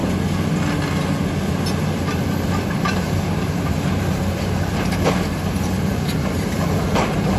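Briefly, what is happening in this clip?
Heavy diesel engines of an MST crawler excavator and a Komatsu D85EX bulldozer running steadily under load. Frequent metallic clanks and rattles from the steel crawler tracks and the working gear.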